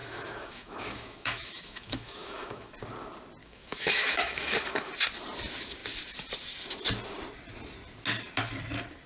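Cardstock being folded and creased by hand with a bone folder: paper rustling and the folder rubbing along the fold, with a sharp tap about one and a half seconds in and another near the end.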